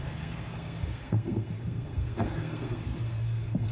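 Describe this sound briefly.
A motor vehicle engine running steadily in the background, its low hum shifting in pitch, with birds calling over it.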